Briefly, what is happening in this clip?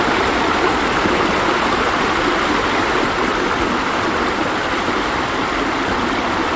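Steady rush of water pouring down a waterfall and splashing into a pool.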